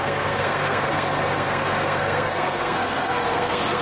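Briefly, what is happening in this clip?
Tractor-drawn small square baler running steadily while baling straw: a continuous machine drone with a constant engine hum.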